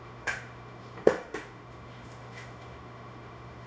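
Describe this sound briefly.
Eggs being cracked into a plastic mixing bowl: a few sharp taps and clicks of shell and bowl.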